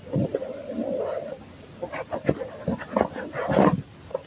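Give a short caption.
Cardboard smartphone box being opened by hand.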